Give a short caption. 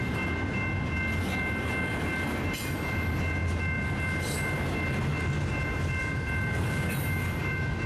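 Double-stack intermodal container cars rolling past at speed: a steady rumble with wheel clatter. Through it, steady high ringing tones hold throughout, which fit the grade-crossing bell ringing.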